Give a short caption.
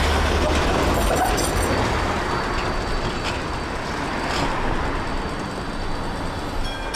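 Melbourne street trams running on the rails, with the clatter of steel wheels over track joints and street traffic in the background.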